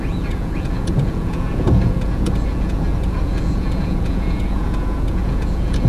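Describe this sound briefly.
Heard from inside a car's cabin, its engine idles with a low, steady hum while it waits at a light, with a few soft knocks.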